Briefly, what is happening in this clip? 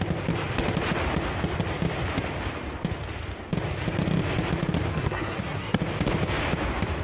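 Festival fireworks display firing a dense, unbroken barrage of firecracker bangs and crackling blasts.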